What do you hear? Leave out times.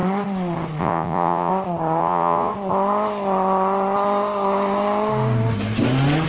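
Several rally cars driven flat out on a special stage one after another, engines revving high and dropping back over and over through gear changes.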